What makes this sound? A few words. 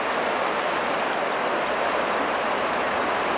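river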